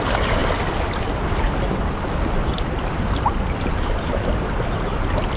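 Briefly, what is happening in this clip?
Steady rush of a small river's flowing water, with a few faint ticks over it.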